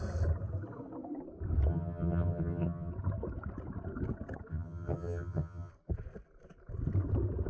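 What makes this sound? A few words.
air drill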